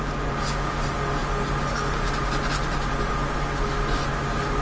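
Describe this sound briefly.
Flat paintbrush stroking acrylic paint across the painting surface, a soft scratchy brushing that swells and fades with each back-and-forth stroke as the paint is smoothed and blended.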